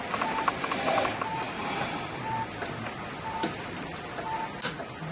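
Needle-nose pliers working a small steel retaining clip onto a brass clock movement: light metallic clicks and handling, then one sharp click near the end. A faint short beep repeats about once a second underneath.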